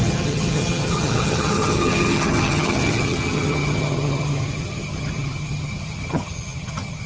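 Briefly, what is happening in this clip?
Hands splashing and sloshing in shallow muddy water, with a few sharper splashes.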